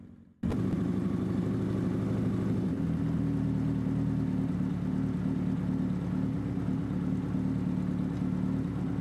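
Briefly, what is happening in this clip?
Suzuki GS550 motorcycle's air-cooled inline-four engine running steadily.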